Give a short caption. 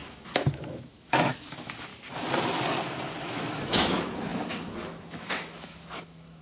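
Pizza cutter rolling through a thin baked pizza on its tray: a series of scraping, crunching strokes with a few sharp knocks.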